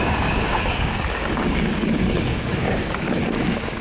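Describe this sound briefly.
Mountain bike descending a dirt trail: wind rushing over the microphone, mixed with the rumble and clatter of the bike over rough ground.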